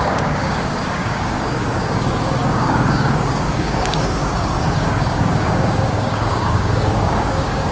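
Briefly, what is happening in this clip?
Outdoor ambience: a low steady rumble with faint chirps repeating at an even pace.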